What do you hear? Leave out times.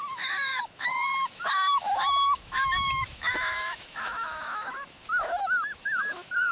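A litter of border collie puppies whining and yipping almost without pause: many short, high cries that rise and fall, several pups overlapping.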